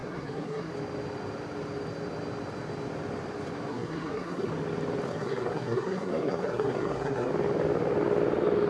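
Aircraft engine noise: a steady drone with a low hum that grows louder over the last few seconds.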